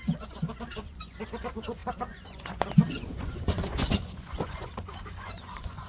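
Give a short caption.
Mixed poultry flock of chickens and guinea fowl clucking and calling all the time, hungry at feeding time.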